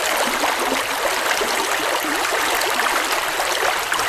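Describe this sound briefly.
River water flowing.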